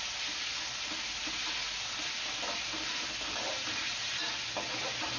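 Marinated pork slices and chopped garlic sizzling in hot lard in a wok, with a spatula stirring and scraping them against the pan.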